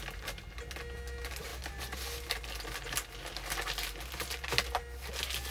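A shipping label printer feeding labels in short repeated runs, with the crinkle and rustle of a plastic mailer bag being handled.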